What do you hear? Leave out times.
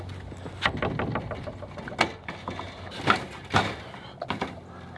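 Hammer taps and the clinking and rattling of wire fencing being handled and fastened to a wooden chicken coop's base, irregular knocks and metallic clicks throughout.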